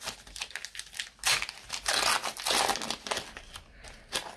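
A trading-card packet wrapper being torn open and crinkled by hand: irregular rustling and crackling, busiest from about one and a half seconds in.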